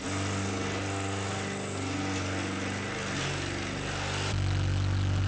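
Cordless drill bit grinding into a door lock cylinder in a drill attack on the lock. The drill stops briefly at the start, then runs steadily, with a heavier low hum from about four and a half seconds in.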